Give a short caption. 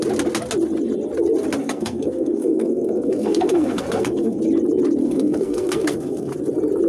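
A flock of domestic high-flyer pigeons cooing steadily, many coos overlapping into a continuous low chorus, with a few short clicks here and there.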